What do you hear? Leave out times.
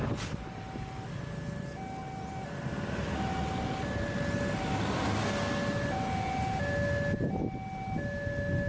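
Railway level-crossing warning alarm sounding a repeating two-tone signal, a lower and a higher tone alternating steadily, which warns that a train is coming while the barriers are down.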